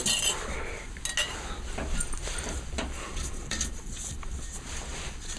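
Metal screw bands being unscrewed from sealed glass canning jars, with scattered light clicks and scrapes of metal on glass.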